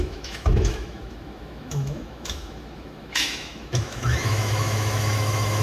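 A few knocks of a spatula and utensils against a steel mixing bowl. About four seconds in, a tilt-head stand mixer's motor starts and runs with a steady hum, whisking mascarpone cream and icing sugar.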